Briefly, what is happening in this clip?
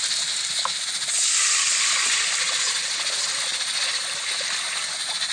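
Chopped garlic sizzling in hot fat in an aluminium saucepan.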